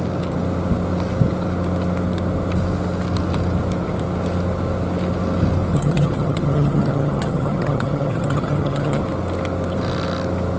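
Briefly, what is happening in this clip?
Steady low hum of an idling engine, with cats crunching food from plastic trays over it.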